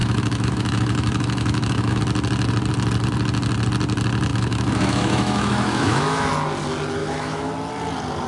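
A drag-racing car's engine held at steady high revs on the starting line. About five and a half seconds in it launches, the pitch rising sharply, and the note then fades as the car pulls away down the track.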